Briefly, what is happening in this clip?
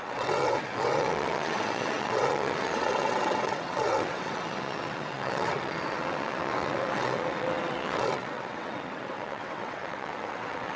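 Foden Alpha 420 truck's diesel engine running through straight exhaust pipes as the tractor unit pulls slowly away.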